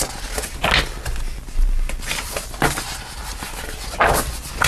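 Pages of a glossy paper catalogue being turned by hand, with four short sharp flaps of paper, the last two close together near the end.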